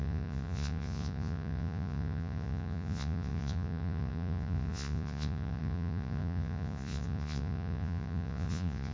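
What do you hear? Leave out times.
Trading cards being handled and slid one behind another, giving scattered faint clicks and ticks, over a steady low hum.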